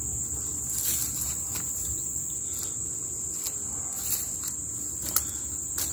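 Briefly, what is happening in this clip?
Steady high-pitched chorus of insects trilling without a break, with scattered light clicks and crackles, such as footsteps on dry leaves.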